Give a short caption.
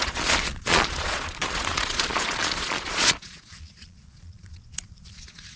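Nylon tent fabric rustling and crinkling as a tent is folded, rolled up and pressed into its stuff sack.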